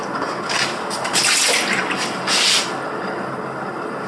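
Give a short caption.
Kitchen tap run in two short bursts as a ceramic bowl is rinsed at the sink.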